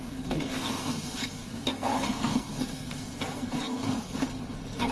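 A metal spoon stirring and scraping minced mutton keema with peas in a steel pot, over a steady sizzle of frying. There are a few sharper scrapes against the pot, and a steady low hum runs underneath.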